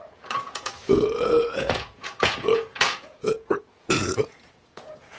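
A woman retching into a metal bucket: a series of about five throaty heaves in the middle stretch, the first the longest.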